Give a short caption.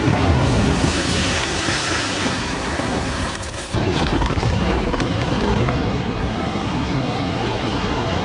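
Steady rumble of buildings collapsing in controlled demolitions.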